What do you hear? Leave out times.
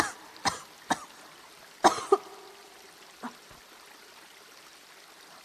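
A young woman coughing in two short fits.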